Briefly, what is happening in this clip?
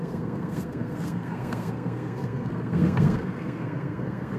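Steady engine and road noise of a car driving on a city street.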